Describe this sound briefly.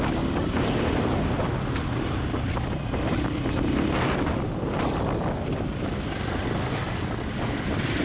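KTM 500 EXC-F single-cylinder four-stroke dirt-bike engine running under load up a trail, its note rising and falling with the throttle, buried in heavy wind noise on the microphone.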